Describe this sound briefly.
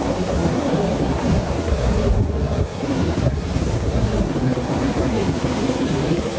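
Ocean surf washing onto a sandy beach.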